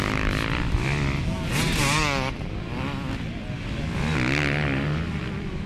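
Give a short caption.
Motocross bike engines racing on a dirt track, revving hard with the pitch rising and falling over and over as riders work the throttle through the jumps, with several bikes passing one after another.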